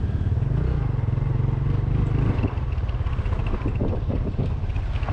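Small motorcycle's engine running under way with three riders aboard, a steady low rumble. Irregular knocks and rattles come through in the second half.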